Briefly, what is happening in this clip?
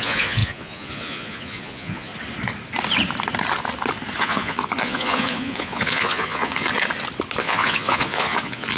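Water splashing briefly as small fish are rinsed in a plastic tub.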